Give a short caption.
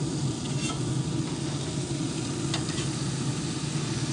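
Burger patties sizzling as they sear in a very hot cast iron pan on a pellet grill, over a steady low hum. A couple of light clicks of a metal spatula against the pan.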